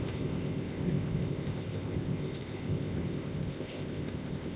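Steady low background hum with a few constant low tones, unchanging throughout.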